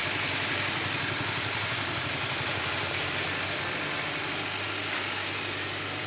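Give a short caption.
Tata Hitachi excavator's diesel engine running steadily as the machine slews its upper body and swings its boom.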